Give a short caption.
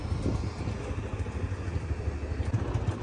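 ATV engine running as the quad rides along a gravel quarry road, a steady low rumble.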